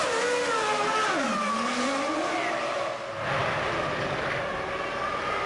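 Formula 1 V10 engines running. One car's engine note drops sharply in pitch and then climbs again, followed by a steadier blend of race-car engine noise.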